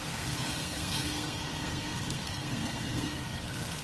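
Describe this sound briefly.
Qatayef batter sizzling faintly in a hot non-stick pan as it cooks, a soft steady hiss that swells briefly a couple of times.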